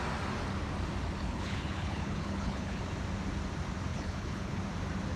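Steady outdoor city ambience of road traffic, with a constant low hum under it.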